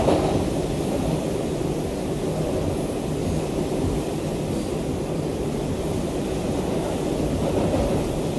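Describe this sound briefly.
R142 subway train running on the rails, heard from inside the car: a steady rumble of wheels and running gear.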